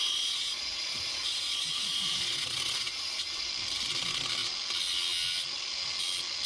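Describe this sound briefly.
A power tool running on the exhaust bolts in one long continuous run.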